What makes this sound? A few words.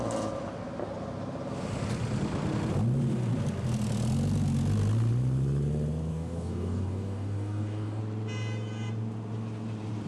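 car engine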